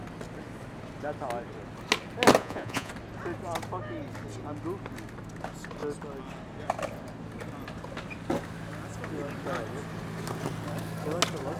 N Moore St, New York, NY, USA - Tribeca Skatepark, Pier25
Tribeca Skatepark, Hudson River Park Pier 25
NYC, New York, USA, June 2019